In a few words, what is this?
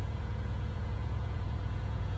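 car engine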